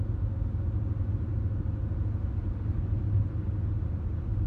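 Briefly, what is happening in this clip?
Steady low rumble of a motor vehicle's engine running, with no change in pitch or level.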